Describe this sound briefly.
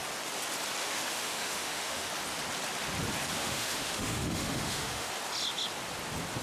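Wind buffeting the microphone: a steady rushing hiss with low gusts rumbling over it.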